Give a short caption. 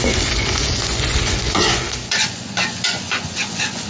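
Fried rice sizzling on a steel Blackstone flat-top griddle, with a few sharp taps as eggs are cracked.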